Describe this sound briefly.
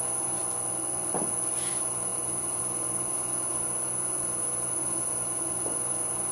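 Three-phase electric motor on a frequency drive running an old bench lathe through a belt at 20 Hz, a steady hum made of several even tones with a constant high whine.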